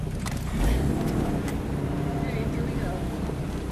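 A vehicle engine idling steadily, heard from inside a vehicle's cab, with a few light clicks in the first couple of seconds.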